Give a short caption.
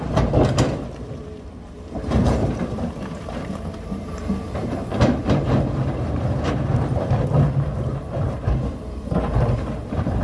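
John Deere 350G hydraulic excavator's diesel engine running steadily under load while its steel bucket scrapes, crunches and knocks through broken rock.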